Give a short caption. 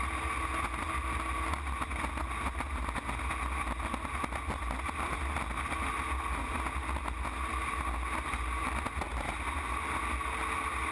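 Racing tunnel-hull jet boat's engine running hard at a steady high pitch, heard from the open cockpit together with a constant rush of wind and water.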